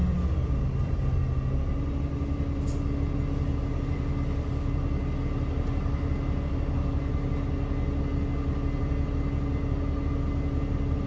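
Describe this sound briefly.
Alexander Dennis Enviro200 MMC bus's diesel engine, heard from inside the saloon.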